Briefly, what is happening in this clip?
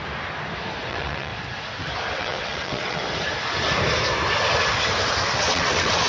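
Jet engines of a Boeing 737 airliner on approach to land, growing steadily louder as it comes closer, with wind rumbling on the microphone.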